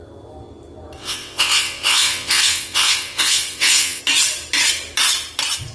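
Kitchen knife being sharpened: about eleven quick metal-on-metal strokes in a steady rhythm, roughly two a second, starting about half a second in and stopping shortly before the end.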